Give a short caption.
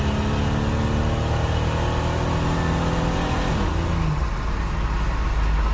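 A 1989 Chevy S10's 4.3-litre V6, heard from inside the cab while driving, under steady road noise.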